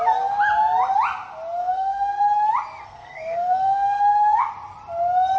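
White-handed gibbons giving their territorial hooting call: a series of long whooping notes, each rising slowly and then sweeping sharply upward at the end. Several voices overlap in the first second, then single notes follow about every second and a half.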